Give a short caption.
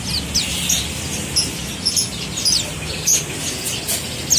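Small caged songbirds chirping.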